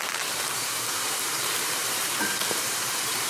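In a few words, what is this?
rain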